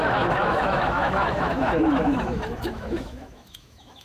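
Loud laughter from two women, dying away after about three and a half seconds.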